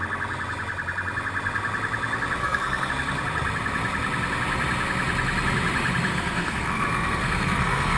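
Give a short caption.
Police siren sounding continuously over vehicle noise.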